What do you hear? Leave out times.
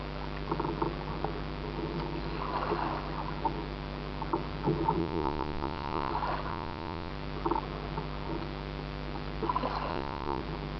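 Water splashing and lapping against a kayak's hull as it is paddled, with scattered short knocks, over a steady low hum.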